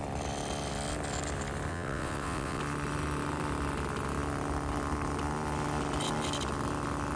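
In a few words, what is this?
model airplane engine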